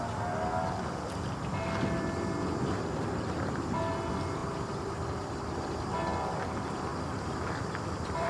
Cimetière de Niévroz, Niévroz, France - Cemetary ambience
Distant bells, footsteps.
Tech Note : Sony PCM-M10 internal microphones
France métropolitaine, France, 23 July 2022